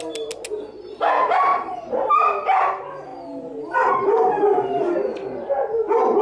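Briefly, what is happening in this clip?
Many shelter dogs howling, barking and yelping together in overlapping voices.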